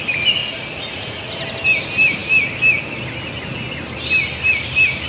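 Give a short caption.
Songbirds singing.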